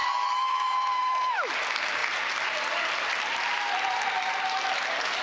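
Large audience applauding steadily. Over it, one voice gives a long high 'woo' that rises, holds and falls away about one and a half seconds in, and a shorter, fainter call follows around the middle.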